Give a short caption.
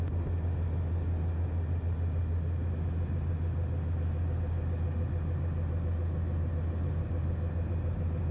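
Passenger ferry's engines running steadily while the ferry is underway: a loud, constant low hum under an even rushing noise.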